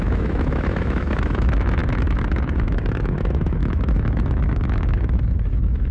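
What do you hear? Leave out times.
Space Shuttle rocket engines firing at launch: a loud, steady, deep rumble laced with crackle.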